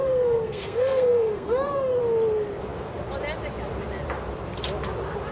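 An outdoor park exercise machine's metal pivots squeaking three times in a row as it is worked stroke by stroke, each squeak sliding up and then slowly down in pitch over about a second. The squeaks stop about two and a half seconds in.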